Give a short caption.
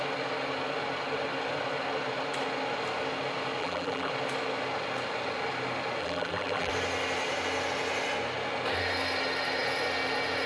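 KNUTH KBF 50 drilling-milling machine running: a steady motor hum with gear whine.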